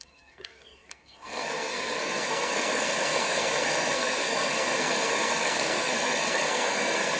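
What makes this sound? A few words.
oil burner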